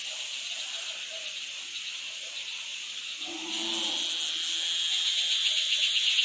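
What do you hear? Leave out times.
Forest ambience: a dense, steady high-pitched chorus of wild creatures.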